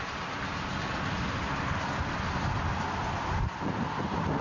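Car on the move: a steady low rumble of engine and road noise, with a short thump a little over halfway through.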